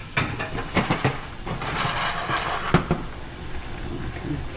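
Clams frying in hot oil in a pan covered with a glass lid: a steady, muffled sizzle with scattered pops and crackles. The sizzle grows brighter and louder just before the end.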